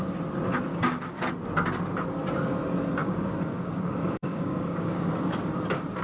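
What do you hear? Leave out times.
JCB backhoe loader's diesel engine running steadily as the digging arm works, heard from the operator's cab, with scattered knocks and clatter, several in clusters.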